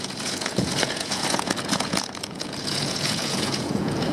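Plastic fish-shipping bags crinkling and rustling as they are handled, a dense run of small crackles.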